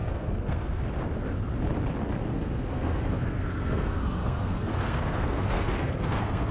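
Wind buffeting the microphone with steady road and engine noise from a scooter ridden at about 55–70 km/h.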